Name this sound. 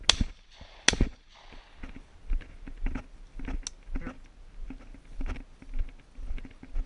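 shotgun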